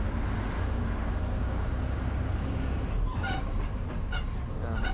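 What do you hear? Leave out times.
Inside a moving bus: the engine running with a heavy low rumble and road noise, steady throughout.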